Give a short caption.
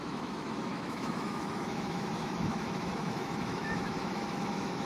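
Heavy truck's diesel engine running steadily to drive the hydraulics of its Fassi F330 truck-mounted knuckle-boom crane during a lift.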